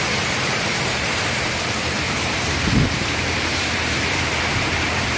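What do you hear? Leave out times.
Heavy rain pouring down steadily onto concrete and the yard, a dense even hiss of a downpour.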